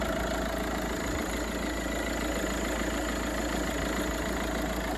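Peugeot 308's 1.6 HDi four-cylinder turbo-diesel engine idling steadily, heard up close with the bonnet open.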